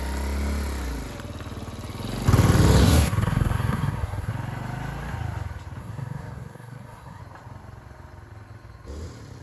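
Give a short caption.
Motorcycle engine running as the bike rides along a stony dirt track.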